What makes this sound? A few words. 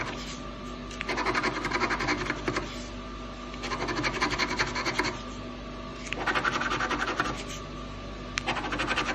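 scratch-off ticket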